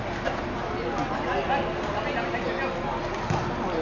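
Distant calls and chatter of players, with one sharp thud of a football being kicked about three and a half seconds in.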